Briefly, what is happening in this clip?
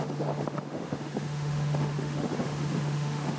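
Boat engine running steadily with a low drone, under wind buffeting the microphone and the rush and splash of the boat's wake.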